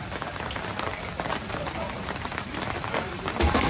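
Steady rain pattering on a wet paved patio, then a loud knock near the end as the metal long-handled dustpan strikes the stainless-steel trash can.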